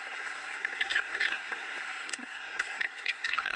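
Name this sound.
utensil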